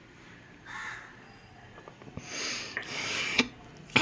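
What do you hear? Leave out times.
A man breathing heavily, with several sharp, hissing breaths out through the nose and mouth, a few small mouth clicks between them. It is his reaction to the very bitter taste of a gulped shot of jamun, neem and bitter-gourd juice.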